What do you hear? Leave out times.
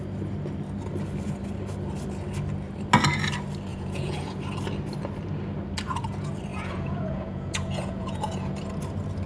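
Soft, scattered crunching of powdery freezer frost.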